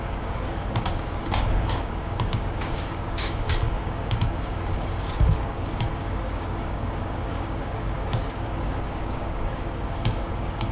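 Scattered clicks of a computer mouse and keyboard, a dozen or so short sharp clicks spread irregularly over a faint steady low hum.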